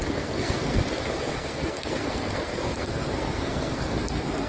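Heavy rain pouring down in a steady hiss, with a couple of low gusts of wind on the microphone in the first second.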